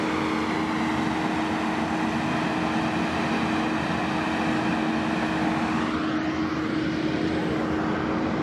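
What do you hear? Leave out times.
Kubota SVL95-2s compact track loader's diesel engine running loud and steady, with a constant hum.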